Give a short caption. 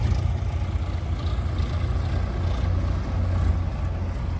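A Sonalika tractor's diesel engine runs as it pulls a trailer across a muddy field.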